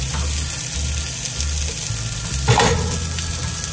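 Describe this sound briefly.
Food sizzling steadily in a hot frying pan.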